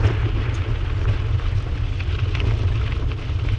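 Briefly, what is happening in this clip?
Steady wind rumble buffeting the microphone of a moving bicycle, with scattered small clicks.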